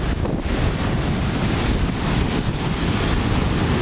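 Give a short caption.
Ocean surf breaking and washing over a rocky shoreline, a steady rush, mixed with strong wind buffeting on the microphone.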